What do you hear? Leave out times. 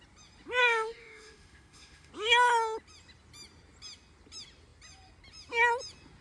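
Green-winged macaw imitating a cat's meow: five loud meows, the third one the longest.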